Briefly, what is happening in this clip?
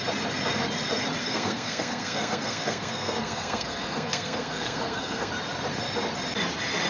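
Metalworking machinery running with a continuous mechanical clatter.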